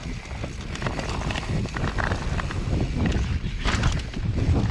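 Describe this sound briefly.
Mountain bike rolling down a rough dirt and grass trail: a steady rumble of wind buffeting the microphone and tyres on the ground, with frequent clatter and knocks from the bike jolting over rocks and bumps.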